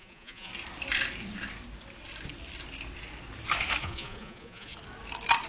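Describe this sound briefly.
Kittens crunching and chewing pieces of Kurkure, a crisp corn-puff snack, in irregular bursts of crackly crunching.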